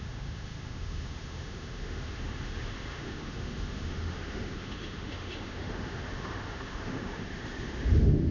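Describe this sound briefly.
Road traffic on a rain-soaked city street: a steady low rumble of passing cars under an even hiss.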